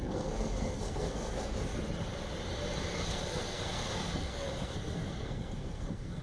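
MAN TGS 26.480 truck's 12.4-litre straight-six diesel engine running as the truck drives slowly forward across gravel, a steady low rumble with wind buffeting the microphone.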